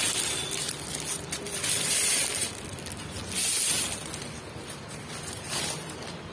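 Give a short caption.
Cardboard box being opened and a soundbar pulled out of its plastic wrap: scraping and rustling of cardboard and plastic sheet.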